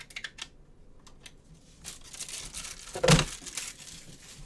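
Clear plastic bag crinkling and rustling as it is handled, with a few light clicks early and one sharp knock about three seconds in.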